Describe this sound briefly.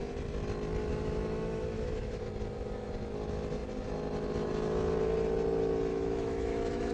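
Sport motorcycle engine heard from the rider's own bike at high speed, its note rising and falling slowly with the throttle over steady wind rush.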